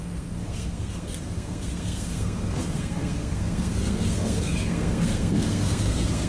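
Marker pen writing on a whiteboard: faint short strokes over a steady low room hum.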